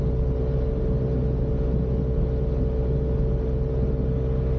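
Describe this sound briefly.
Yamaha Aerox 155 scooter's single-cylinder four-stroke engine running at a steady cruising speed: an even drone over a low rumble, with no change in engine speed.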